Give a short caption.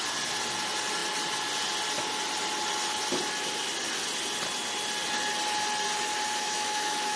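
Electric hair clippers running steadily with a constant buzz.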